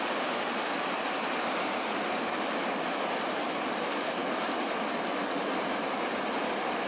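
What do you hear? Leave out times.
Steady rushing noise of sea surf and wind along a rocky coast.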